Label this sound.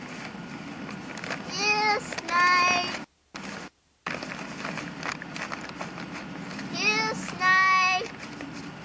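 child voice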